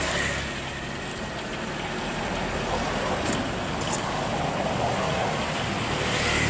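Road traffic running past, a steady noise that swells as a vehicle passes close near the end.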